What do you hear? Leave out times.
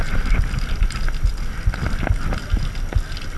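Low rumble with scattered irregular clicks and knocks, picked up by an action camera mounted on a wet mountain bike as the bike is handled and knocks against a metal rack.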